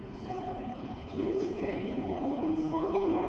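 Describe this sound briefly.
A public-address voice talking on a Shinkansen station platform, over the steady running noise of a W7-series Shinkansen train pulling in.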